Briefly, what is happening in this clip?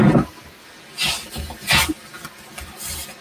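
A few short knocks and clunks of a hand-cranked die-cutting and embossing machine being moved aside on a craft table.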